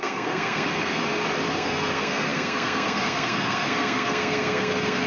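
Dirt Devil bagless upright vacuum cleaner switched on with a click, then its motor running steadily with a constant whine over a loud rush of air.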